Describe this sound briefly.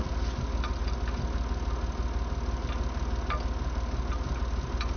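International farm tractor engine running steadily.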